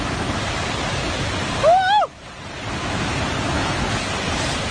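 Muddy flash-flood water rushing in a steady, heavy wash of noise. About two seconds in, a person gives a brief high shout, the loudest moment.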